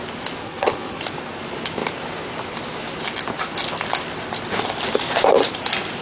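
Small plastic toys and wrappers handled on a table: scattered light clicks and taps, with a sharper click about half a second in and a louder knock about a second before the end.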